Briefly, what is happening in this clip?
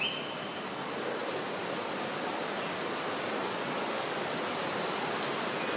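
Steady rush of running water, with birds chirping in short bouts of quick high calls.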